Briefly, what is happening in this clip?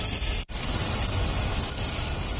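Whole koral fish (barramundi) sizzling in wire grill baskets over glowing charcoal: a steady hiss of fat and juices hitting the coals.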